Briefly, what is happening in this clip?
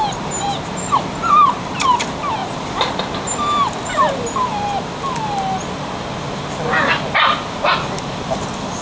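Belgian Shepherd puppy whimpering.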